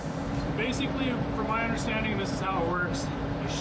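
A man talking over the loud, steady drone of a forced-air torpedo heater running in the shop, with a constant hum under it.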